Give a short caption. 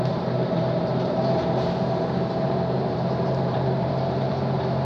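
Mercedes-Benz O 530 Citaro city bus driving along, heard from inside the passenger cabin: a steady engine and drivetrain drone with a high whine over a low hum.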